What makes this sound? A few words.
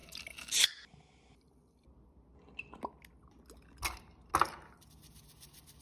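spitting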